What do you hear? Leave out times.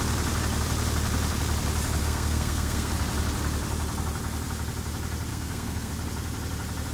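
Engine-driven paddy thresher running.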